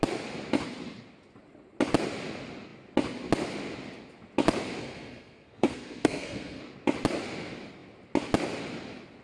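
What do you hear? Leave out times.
Gemstone Fireworks Destroyer 80-shot barrage firing.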